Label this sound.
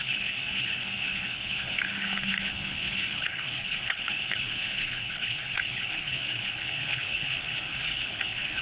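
water tap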